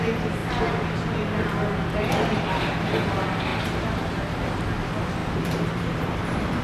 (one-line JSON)
{"title": "Calgary +15 Ernst & Young lobby", "description": "escalators and other mechanical noise", "latitude": "51.05", "longitude": "-114.07", "altitude": "1056", "timezone": "Europe/Tallinn"}